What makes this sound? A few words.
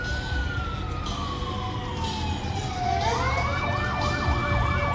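siren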